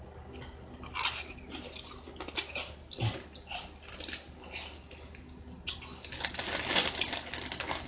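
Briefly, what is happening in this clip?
Crisp crunching and chewing of Flaming Hot Funyuns onion-flavored rings close to the microphone, in irregular bites.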